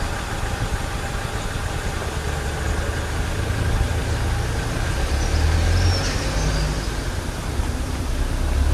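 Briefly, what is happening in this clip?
Minibus engine idling steadily.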